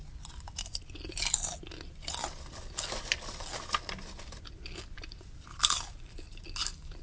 Eating popcorn
dm152, eating, snack, popcorn